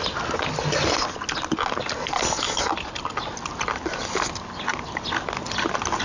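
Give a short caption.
People chewing and slurping braised warty sea squirts and noodles, with chopsticks and serving tongs clicking against dishes.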